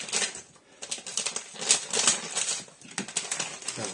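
Plastic packet crinkling as frozen chicken strips are shaken out of it into a plastic bowl, with irregular light clicks and rustles as the pieces drop in.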